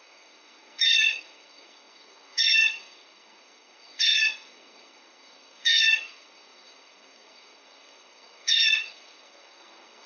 Blue Jay 1 - Grand Pre - Wolfville NS
birdsong, field-recording